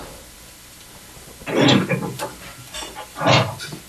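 A man clearing his throat close to the microphone, twice: once about two seconds in and again, louder, near the end.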